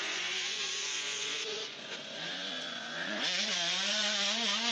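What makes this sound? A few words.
dirt bike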